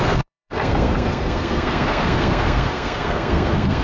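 Small waves washing up a sandy beach, with wind rumbling on the microphone. About half a second in, the sound cuts out completely for a quarter of a second, then comes straight back.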